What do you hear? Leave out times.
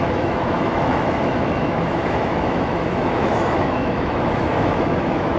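BNSF double-stack intermodal freight train's cars rolling past, a steady noise of steel wheels on the rails that holds an even level throughout.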